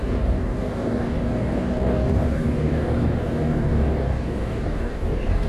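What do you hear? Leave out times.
A double-decker bus's diesel engine running on the road, heard from on board.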